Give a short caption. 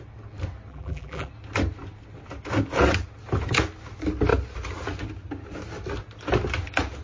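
Cardboard box being broken down by hand: irregular thumps, knocks and scrapes as its flaps are pulled open and the box is folded flat.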